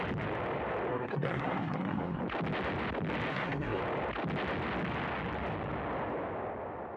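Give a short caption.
Artillery firing in a continuous barrage: several sharp, sudden reports over a dense, unbroken din, with brief lulls between.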